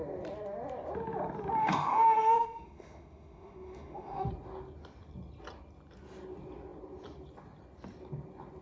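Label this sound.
baby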